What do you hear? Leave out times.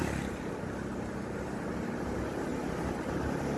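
Motorcycle engine running at a steady cruise, with road and wind noise on the microphone.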